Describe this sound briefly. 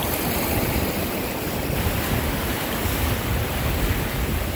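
Sea surf washing and breaking over rocks along the shore, a steady rushing noise, with wind buffeting the microphone.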